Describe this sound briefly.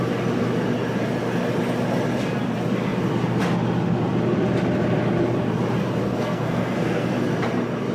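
Commercial conveyor pizza oven running: a steady, loud whir of its blowers over a low hum.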